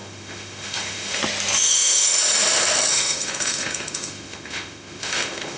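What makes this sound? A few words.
glass beads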